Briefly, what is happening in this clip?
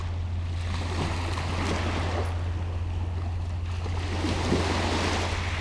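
Small sea waves washing onto a pebbly shore.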